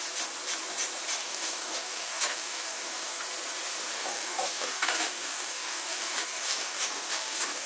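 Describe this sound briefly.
Ramen-kitchen prep work.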